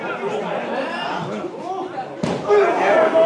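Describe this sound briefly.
Players and spectators calling and shouting across a football pitch, overlapping voices throughout.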